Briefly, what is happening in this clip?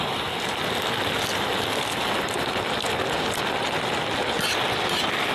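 Pork belly and marinated webfoot octopus frying on a round griddle plate, turned with metal tongs that tap and clink against the plate.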